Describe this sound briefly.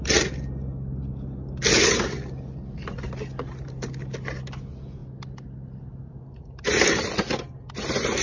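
Remote-control toy Toyota Land Cruiser's small electric drive motors whirring in short, stop-start bursts, its mecanum roller wheels scrabbling and scraping over dry, crusted dirt.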